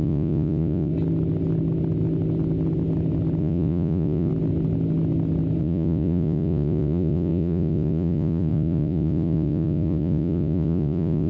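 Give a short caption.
Boeing 747-400's General Electric CF6 turbofan engines at climb power, heard inside the cabin near the wing. The drone is loud and steady, with a few steady humming tones in it.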